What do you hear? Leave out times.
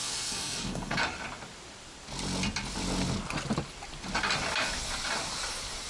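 Scattered metal clanks and knocks from a boat trailer and its hand winch as a boat is let off into the water.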